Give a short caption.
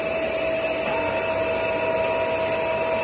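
A Giana heavy-duty lathe runs with a steady machine hum and whine while its carriage is driven in rapid traverse.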